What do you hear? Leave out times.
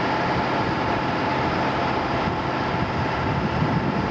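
Steady drone of the boat's twin V-16 two-stroke Detroit Diesel engines running under way, with an even rushing noise over it.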